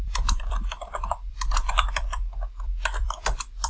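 Computer keyboard typing: quick runs of keystrokes in a few short clusters, over a low steady hum.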